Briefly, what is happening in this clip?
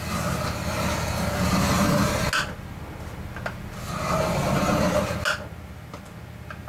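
Scoring stylus drawn along the grooves of a scoring board through grey cardstock, pressing score lines into the card: three scraping strokes, each ending in a sharp click.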